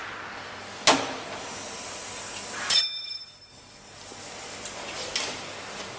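Knocks and clatter from hands and tools working on a metal machine housing: a sharp knock about a second in, then a louder metallic clang with high ringing near three seconds, and lighter knocks later.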